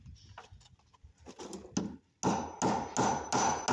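Hammer blows on the wooden window frame: after some light knocking, a run of about six sharp strikes starting about halfway through, roughly three a second, each with a faint metallic ring.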